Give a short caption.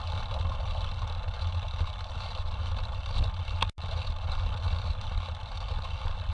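Steady loud wind rumble on the microphone of a camera riding on a mountain bike.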